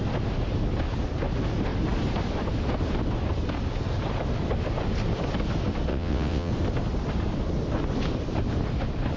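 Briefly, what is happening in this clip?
Strong wind buffeting the microphone of a windsurf rig's camera, over water rushing and splashing under a planing windsurf board in about 20 to 25 knots.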